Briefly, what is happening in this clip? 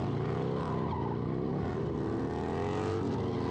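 Motorcycles doing burnouts: engines held at high revs, the pitch rising and falling as the throttle is worked, with the rear tyres spinning against the asphalt.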